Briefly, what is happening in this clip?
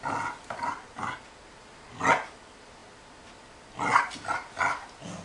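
A Labrador and a beaglier puppy play-fighting.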